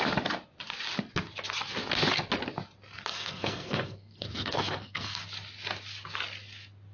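Sheets of paper rustling and flapping as documents are handled and leafed through, in a run of quick bursts that stops about a second before the end.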